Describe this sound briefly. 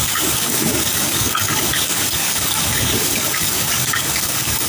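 Steady rain falling, with many scattered drips and small splashes ticking over an uneven low rumble.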